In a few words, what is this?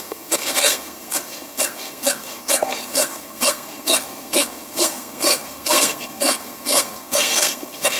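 flax hackle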